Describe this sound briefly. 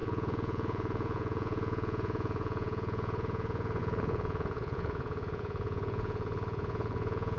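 Motorcycle engine running steadily while the bike is ridden along a road.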